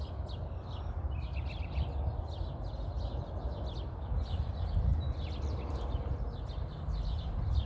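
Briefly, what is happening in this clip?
Mixed songbird chorus: many small birds chirping and singing throughout, over a steady low wind rumble on the microphone, with a few louder gusts thumping.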